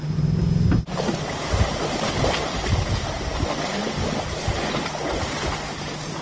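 Elephants wading through a shallow muddy pool: irregular sloshing and splashing of water and mud around their feet, beginning abruptly about a second in, over a faint steady low hum.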